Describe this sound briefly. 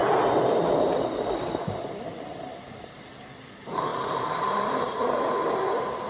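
A man blowing breath out through pursed lips to imitate the wind: three long breathy whooshes.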